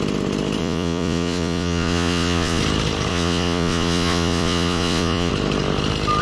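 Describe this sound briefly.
Compact skid-steer loader's diesel engine running steadily while working in fallen timber with a grapple bucket, with two short runs of high beeps.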